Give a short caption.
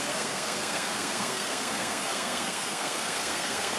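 Glacial mountain creek and waterfall rushing over rocks: a steady, loud rush of white water.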